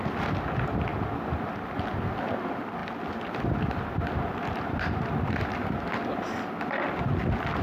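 Plastic courier mailer bag crinkling and rustling as it is handled and cut open with a knife, with irregular sharp crackles, the loudest about five seconds in.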